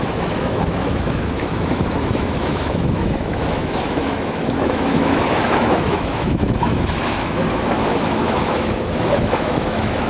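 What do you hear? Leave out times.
Horstman Tristar 36 trimaran under sail: wind buffeting the microphone over a steady rush of water along the hulls.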